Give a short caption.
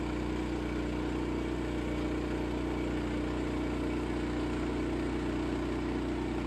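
Portable sawmill's engine running steadily.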